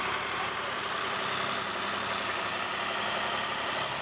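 Fiat 480 tractor's three-cylinder diesel engine running steadily as the tractor climbs a mound of loose earth.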